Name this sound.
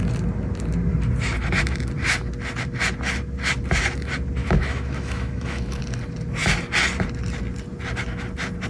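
repair tool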